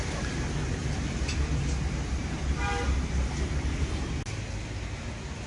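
A steady low rumble with a light hiss, and a single short tooting tone, like a horn, about three seconds in.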